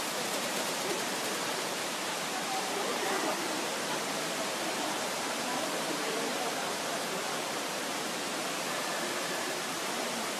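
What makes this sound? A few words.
waterfall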